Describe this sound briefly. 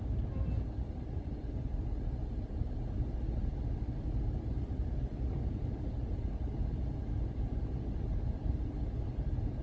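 Steady low rumble of a car driving, its engine and tyre noise heard from inside the cabin.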